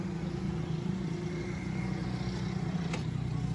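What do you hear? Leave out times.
An engine running steadily, like a motor vehicle idling.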